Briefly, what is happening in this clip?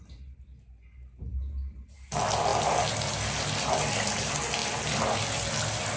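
Shower-style water jet spraying down onto three smartphones lying in a plastic tub: a steady rushing hiss of water.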